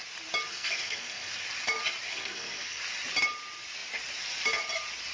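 A metal spatula stirring lemon pickle in a stainless steel pot, scraping and clinking against the pot again and again over a steady sizzle of the hot oil and masala.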